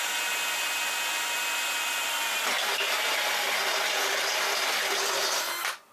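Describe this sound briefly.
Cordless drill-driver running steadily as it drives a bolt into the metal frame.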